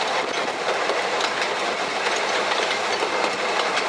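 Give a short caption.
1883 Hunslet narrow-gauge steam locomotive and her train running along the track, heard close up from the tender: a steady rattle and rumble of the moving train.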